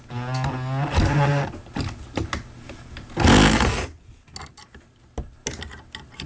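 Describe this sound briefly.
A tool prying and working at a window shade's mounting clips: a run of irregular clicks, knocks and scrapes.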